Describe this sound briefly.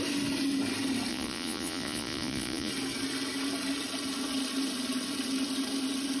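Toilet tank flushing with the lid off.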